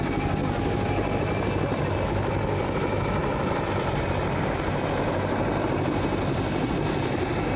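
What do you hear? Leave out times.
Two Mil Mi-2 helicopters flying in formation close overhead: a loud, steady rapid beat of their main rotors over the high steady whine of their twin turboshaft engines.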